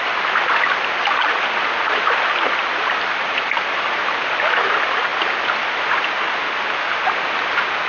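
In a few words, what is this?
water splashing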